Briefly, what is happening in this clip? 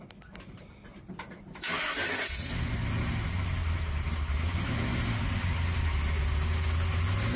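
Small-block Chevrolet V8 in a square-body Chevrolet C10 pickup being started.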